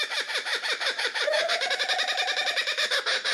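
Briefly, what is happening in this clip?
Laughing kookaburra calling: a long run of rapid chattering notes that rise and fall in pitch.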